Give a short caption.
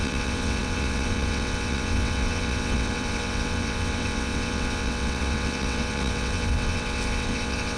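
Magnetic metal halide ballast (M59/E) humming steadily as it powers a 400 W probe-start metal halide lamp through its warm-up.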